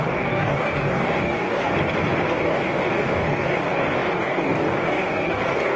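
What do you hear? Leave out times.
A storm: a steady, loud rushing noise of rain and wind.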